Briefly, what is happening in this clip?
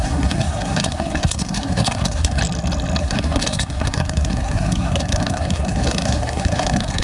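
Steady low rumble of wind and road noise on a bicycle-mounted camera while riding, with car engines idling in a queue of traffic alongside and occasional small knocks from the road surface.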